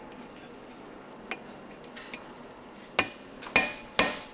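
A steel chisel knocking against the steel sleeve of a burnt-out rubber suspension bushing as it is pried out. There are two faint ticks, then three sharp metallic knocks in the last second and a half.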